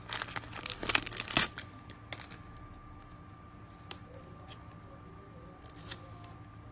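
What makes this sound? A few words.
foil wrapper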